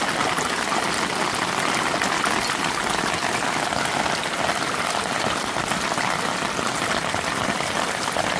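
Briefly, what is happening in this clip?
Steady rain falling on corrugated sheet-metal roofing.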